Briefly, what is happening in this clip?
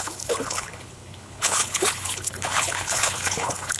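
Hooked smallmouth bass splashing and thrashing at the lake surface as it is played on the rod, in irregular bursts of varying strength.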